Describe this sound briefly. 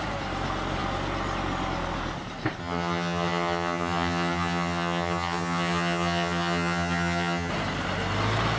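Kubota M6040SU tractor's four-cylinder diesel engine running under load as it works through flooded paddy mud, its note rising and falling several times.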